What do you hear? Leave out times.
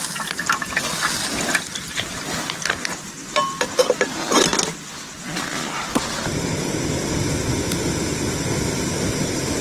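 Milk poured from a plastic pouch into an aluminium camping kettle, with small clicks and two sharp metallic knocks against the kettle.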